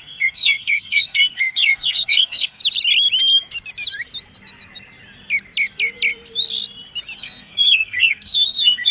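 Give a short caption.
Oriental magpie-robins (kacer) singing, several birds' songs combined: a dense, rapid run of high whistles, chatters and trills.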